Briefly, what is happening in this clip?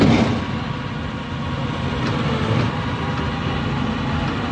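Heavy road-rail truck's engine running steadily as the truck creeps along the track on its rail guide wheels.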